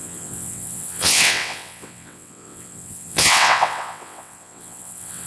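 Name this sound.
suppressed pistol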